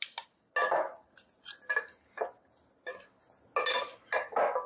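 Two wooden spoons tossing salad in a glass bowl: a string of short knocks and scrapes against the glass, some with a brief ring, with a busier cluster of knocks near the end.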